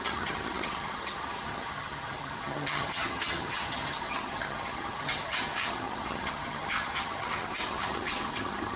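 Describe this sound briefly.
Three kittens suckling at a Somali mother cat, their nursing making soft irregular clicking smacks.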